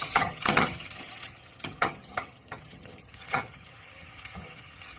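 A spatula stirring and scraping sliced vegetables in a frying pan of hot vinegar and oil, with a light sizzle underneath. Irregular scrapes and knocks thin out after about three and a half seconds, leaving the faint sizzle.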